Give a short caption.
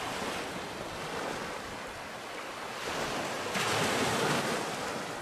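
Small waves breaking and washing up a sandy beach.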